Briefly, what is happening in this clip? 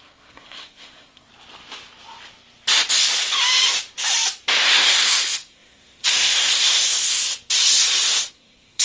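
Airbrush hissing as it sprays paint.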